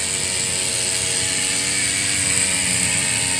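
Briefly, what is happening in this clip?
Miniature steam speeder's tiny one-cylinder, single-acting steam engine running steadily as the car goes around its track.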